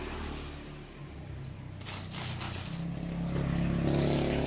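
A motor vehicle engine running nearby, getting louder from about three seconds in, with a brief scraping rustle about two seconds in.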